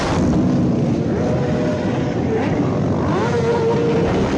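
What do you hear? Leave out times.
Many motorcycle engines revving up and down at once, overlapping.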